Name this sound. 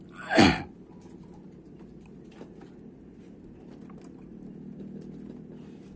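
sneeze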